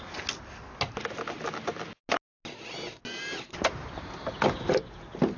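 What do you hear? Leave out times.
Cordless drill-driver with a 10 mm socket whirring briefly with a rising whine as it spins out the air filter housing bolt. Around it come sharp clicks and knocks of plastic intake parts being unclipped and pulled out.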